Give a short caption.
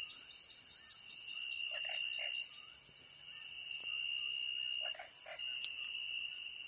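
Night insect chorus.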